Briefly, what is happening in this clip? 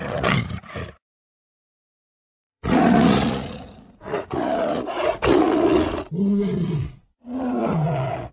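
Tiger roaring in a series of separate loud calls: two.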